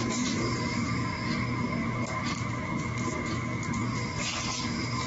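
Scissors snipping thin catalog paper: a few faint, short snips over near-silent room tone.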